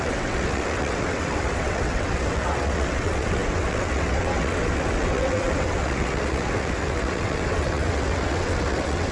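Propeller wash of the ferry MV Bretagne: a steady rushing of churning, foaming water at the stern, with a low rumble underneath.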